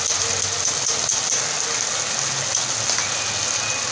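Thick palak paneer gravy simmering in a pan, bubbles bursting with sharp pops, several in quick succession in the first second and a half and one more near the end, over a faint steady hiss.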